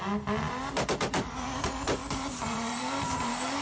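A racing car engine revving: its pitch climbs quickly and then holds high and steady, with a short burst of harsh noise about a second in.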